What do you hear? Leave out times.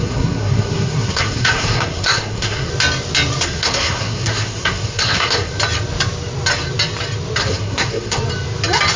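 Metal spatula scraping and tapping on a flat steel griddle as it turns pieces of intestine for gopchang stir-fry.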